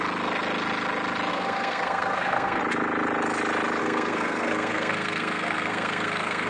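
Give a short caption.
KOOP KDF6500Q 6 kVA silent diesel generator running steadily inside its enclosed canopy.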